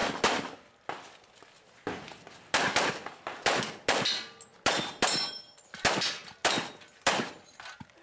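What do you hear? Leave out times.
Semi-automatic pistol firing a fast course of fire.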